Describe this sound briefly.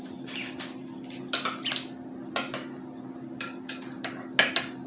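Scattered clicks and taps of a metal spoon against a ceramic bowl and of a duckling's bill pecking at corn grits on paper, over a steady low hum.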